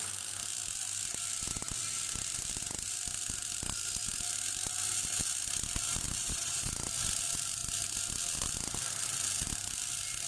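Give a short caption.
MAG (gas metal arc) welding arc running steadily with a dense, even crackle and hiss as the torch lays a vertical-up fill pass on 12 mm steel plate at 16.5 volts and 3.2 metres per minute wire feed.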